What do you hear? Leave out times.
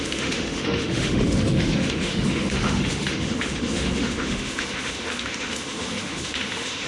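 Steady rain with two long rolls of low rumbling thunder.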